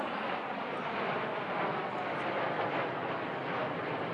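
Steady jet-engine noise from the Red Arrows' BAE Hawk jets flying their aerobatic display.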